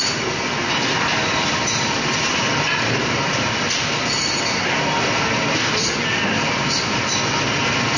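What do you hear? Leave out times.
Large vertical meat bandsaw running steadily while its blade cuts lamb carcass through bone and meat, each of the repeated cuts bringing a brief high-pitched rasp.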